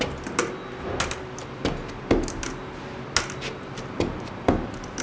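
Metal crutch tips and footsteps knocking on concrete steps as a person on crutches takes the stairs: irregular sharp clicks and thuds, two or three a second.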